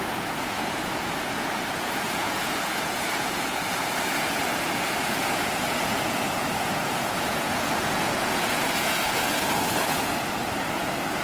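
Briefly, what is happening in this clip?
Sea surf washing up onto a sandy beach.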